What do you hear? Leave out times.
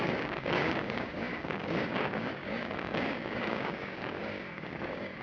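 Enduro motorcycle engine revving up and down under changing throttle as it is ridden hard.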